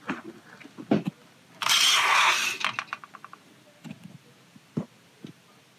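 Grey styrene plastic model-kit sprues being handled on a cutting mat: scattered knocks and clicks of plastic parts, with a loud rustle lasting about a second near two seconds in, followed by a quick rattle of small clicks.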